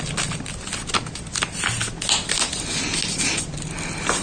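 A sheet of paper being folded and creased by hand on a wooden tabletop: faint rustling with scattered crisp crackles, a few sharper ones about two and a half seconds in.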